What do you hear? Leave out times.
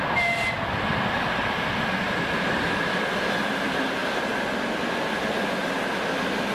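ED4M DC electric multiple unit passing at speed: a steady rumble and rush of wheels on rail.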